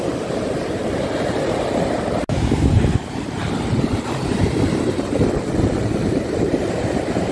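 Surf breaking on the beach, a steady low rush, with wind blowing on the microphone. The sound cuts out for an instant a little under two and a half seconds in, followed by a brief, louder rumble of wind on the microphone.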